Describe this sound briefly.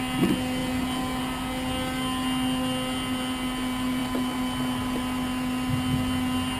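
A machine running steadily in the background, a constant buzzing hum. A few faint clicks from hand work on the saw's small parts.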